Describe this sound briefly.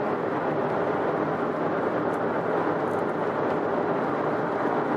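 Steady road and engine noise heard inside a moving car's cabin, an even rumbling hiss.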